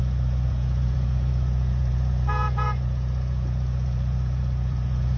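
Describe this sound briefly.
Heavy diesel engine of earthmoving machinery running steadily at a low drone, with a few short clanks.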